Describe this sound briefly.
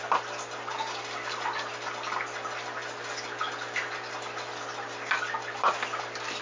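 Light clicks and taps on glass canning jars filled with orange slices in hot syrup as they are debubbled and a plastic canning funnel is moved onto a jar, over a steady low hum.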